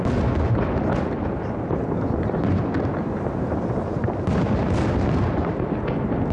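Fireworks shells bursting one after another: sharp bangs over a continuous rumble, with the loudest bang about four seconds in.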